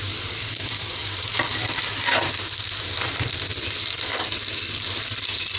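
Breaded potato-and-pea kebabs shallow-frying in hot oil: a steady sizzle with a few sharp crackles, as a slotted spatula turns them over in the pan.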